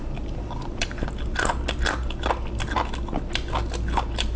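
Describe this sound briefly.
Biting and chewing meat off chicken drumsticks, with many sharp, irregular crunchy clicks.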